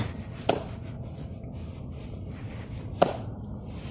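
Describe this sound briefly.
Handling noise on a phone's microphone.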